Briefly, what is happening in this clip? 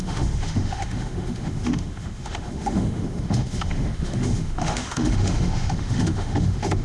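Wind buffeting the microphone, with water sloshing against the hull of a small outrigger boat on choppy sea, and a few short knocks.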